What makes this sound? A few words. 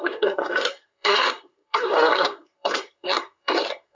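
cutting board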